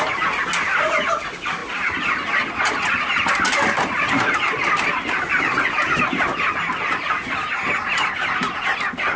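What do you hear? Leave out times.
A large flock of young meat chickens calling all at once in a continuous, dense chatter, worked up at feeding time.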